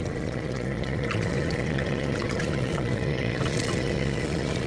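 A small boat's engine running steadily, with scattered small knocks and clicks over it.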